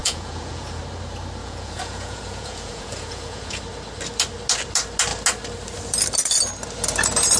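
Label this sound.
hammer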